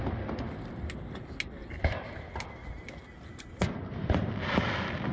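Aerial fireworks shells bursting: a string of sharp booms at uneven intervals, coming closer together in the last two seconds, over a steady low rumble.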